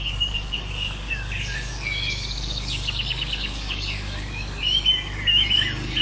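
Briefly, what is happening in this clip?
Several songbirds singing at once in a lively mix of short chirps and whistled phrases.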